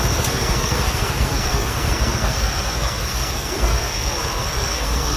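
Crickets trilling steadily as one unbroken high tone, over a low rumble of wind and handling noise on the phone's microphone.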